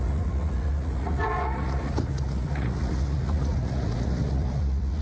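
Steady low rumble of street traffic and a car engine, with a short car horn toot about one and a half seconds in and a brief click just after.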